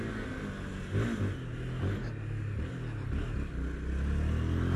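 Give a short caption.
Honda CB300's single-cylinder engine revving up and easing off again and again, its pitch rising and falling as the bike accelerates and slows through stop-and-go traffic, over a steady hiss of wind on the helmet microphone.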